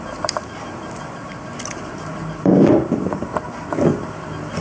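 Small plastic LEGO bricks clicking and rattling as they are handled and pressed onto a model, with a few light clicks and one louder knock against the table about two and a half seconds in.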